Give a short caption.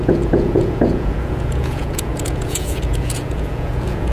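Handheld camera microphone noise.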